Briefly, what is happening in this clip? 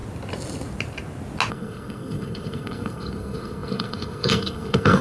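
Handling noise from the parts of an opened LED flashlight, its aluminium reflector, LED circuit board and a screwdriver, over a quiet room.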